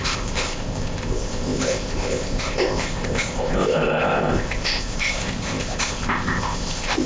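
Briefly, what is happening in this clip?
Metal spatulas clicking and scraping against a teppanyaki iron griddle, with food sizzling on the hot plate.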